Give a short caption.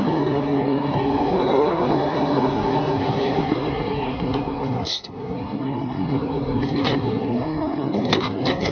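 Truck engine idling steadily while it airs up the air tanks.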